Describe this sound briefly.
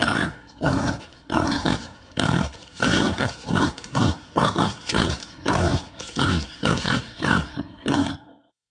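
Wild boar recorded as a hunting lure call.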